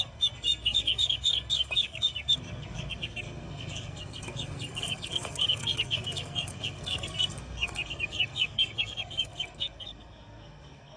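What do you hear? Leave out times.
A group of ducklings peeping in rapid, high-pitched trains of short calls.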